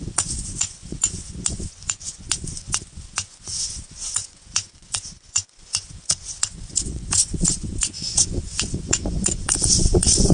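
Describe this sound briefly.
Sharp stone flake cutting through palm-fibre broom bristles: a fast run of crisp snips.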